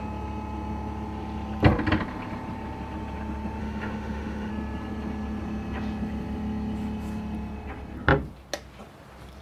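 Electric lift motor of a retractable TV humming steadily as it lowers the set into its wooden cabinet, with a sharp knock about two seconds in. Near the end the hum fades out and two clunks follow as the lift comes to a stop.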